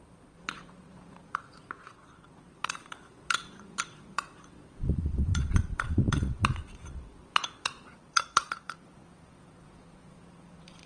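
Metal spoon clinking and scraping against glass bowls as rice flour is spooned from a small bowl into a larger one: a scatter of short, sharp clinks, thickest in the middle, with a low rumble for about two seconds a little before halfway.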